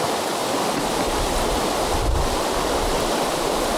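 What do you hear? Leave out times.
Fast mountain river water rushing steadily.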